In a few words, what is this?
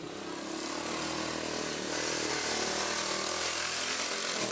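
engine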